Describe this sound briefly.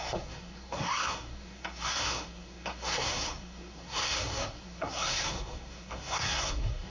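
A plastic squeegee rubbing across vinyl backdrop material, pressing it flat onto the back of a glass tank in quick repeated strokes, some of them squeaking.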